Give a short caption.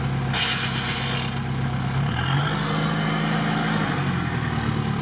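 Off-road vehicle's engine idling.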